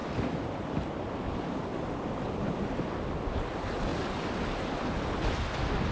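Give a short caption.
Whitewater rapids of a creek in high release flow rushing around a kayak, heard close from the boat with wind buffeting the microphone.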